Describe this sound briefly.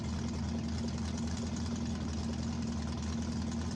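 Chevrolet Vega engine idling steadily but running badly, with an uneven pulse. The owner puts the rough running down to two dead spark plugs, meaning two cylinders are misfiring.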